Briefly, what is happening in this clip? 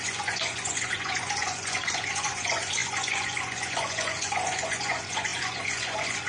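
Water trickling and bubbling steadily, a continuous babble with no swell or pause.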